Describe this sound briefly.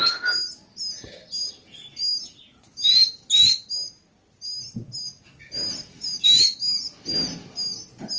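Portuguese harlequin canary chicks begging to be fed.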